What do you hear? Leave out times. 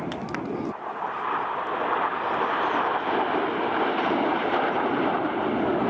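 Twin turbofan engines of a formation of MiG-29 fighters in a display pass.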